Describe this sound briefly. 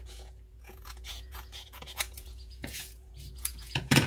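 Scissors snipping through old book-page paper in a run of short, faint cuts, trimming off the excess edge.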